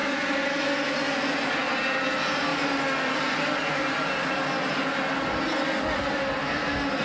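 A pack of 100cc two-stroke racing kart engines at full throttle on track, several engines buzzing together in a steady, high-pitched drone.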